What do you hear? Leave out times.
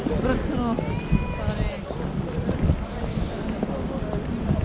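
Wind buffeting the microphone over the voices of passers-by talking.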